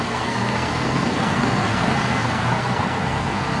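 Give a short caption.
Road traffic noise: a city bus's engine running just ahead, with passing cars, a steady hum and road rush.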